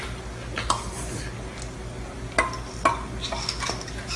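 A few faint, scattered clicks and taps of hard plastic as a plastic wand and a clear plastic toy tank are handled.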